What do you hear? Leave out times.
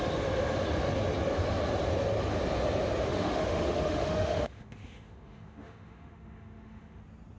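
Inline skate wheels rolling over concrete, with scattered sharp knocks and clicks as the skates land and strike the surface.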